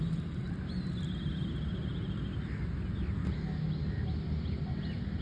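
Outdoor ambience: a steady low rumble under high, thin chirping, a quick falling run of chirps about a second in, then short chirps about three a second through the second half.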